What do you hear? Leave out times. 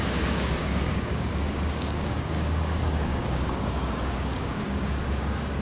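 City road traffic: a steady rumble of cars driving past on a multi-lane street, with several vehicles swelling up as they pass close and fading away again.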